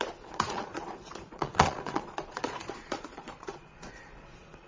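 Plastic handling clicks: a disposable plastic compartment tray holding scissors and a thread spool is handled and set aside. Irregular light clicks and knocks come from it, the loudest about two seconds in. They die away after about four seconds.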